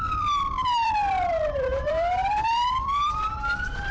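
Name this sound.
siren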